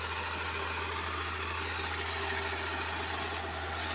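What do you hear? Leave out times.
Heavy diesel engine of earthmoving machinery running steadily.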